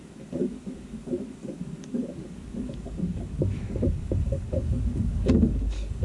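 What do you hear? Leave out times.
Wind buffeting the microphone, mixed with small water slaps and irregular knocks against a small fishing boat's hull.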